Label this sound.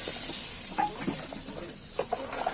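sizzling oil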